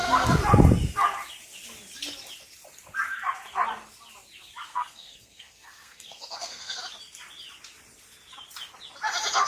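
Livestock bleating in short, repeated calls, with a loud low thump in the first second.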